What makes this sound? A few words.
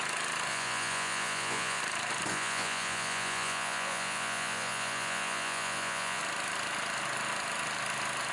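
engine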